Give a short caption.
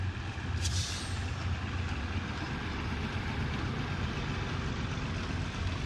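Diesel locomotive's engine running with a steady low hum as it hauls a passenger train slowly past, growing louder as it draws near.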